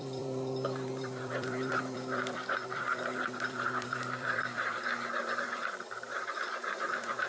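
Wooden spoon stirring a frothy drink in a small metal camping cup: a quick, continuous scraping rattle of the spoon against the cup that starts about half a second in and keeps going.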